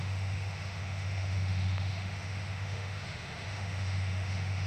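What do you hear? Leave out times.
Yanmar combine harvester's engine running with a steady low drone across the rice field.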